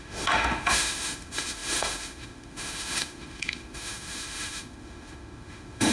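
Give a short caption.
Thin plastic trash bag crinkling and rustling as a gloved hand rummages through it, with a few sharp knocks of brushes and containers inside.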